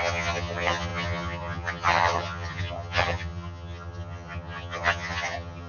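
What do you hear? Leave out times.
Water sloshing and splashing irregularly in a plastic bucket as a hand rubs and swishes small plastic toy tools under the surface to wash off mud.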